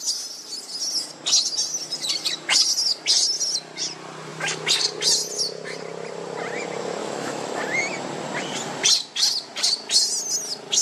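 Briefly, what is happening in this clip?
Baby macaque crying: rapid, high-pitched squeals and chirps in clusters with short pauses between them, the distress calls of an infant wanting its mother.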